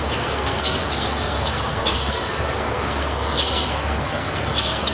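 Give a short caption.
Outdoor savanna ambience.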